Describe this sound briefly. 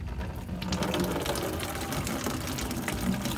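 Battery acid pouring out of the open cell holes of an upturned 12-volt lead-acid car battery into a plastic bucket.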